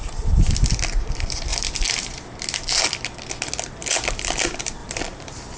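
A trading card pack's wrapper being torn open and crinkled in the hands, a run of sharp crackles, with a few low bumps of handling near the start.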